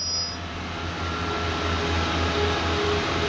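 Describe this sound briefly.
A Pacer diesel railbus (Class 142) and its coaches running along curved track, with thin high-pitched wheel squeal over the rumble and clatter of the wheels.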